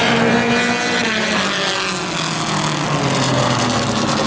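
Dirt-track race car engines running at speed around the oval, a loud, steady engine sound with several engines' tones overlapping.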